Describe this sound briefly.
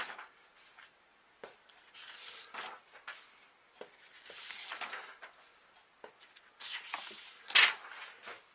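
Large paper pages being turned one after another: a series of short, irregularly spaced rustles of paper sliding and flapping.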